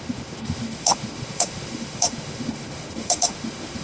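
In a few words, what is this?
computer mouse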